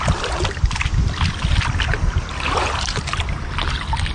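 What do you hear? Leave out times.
Paddling a Wilderness Systems Tsunami 120 sea kayak across calm lake water: paddle blades dipping and splashing, water dripping and rushing along the hull.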